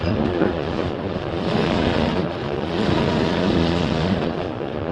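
Steady background noise with a soft knock about half a second in.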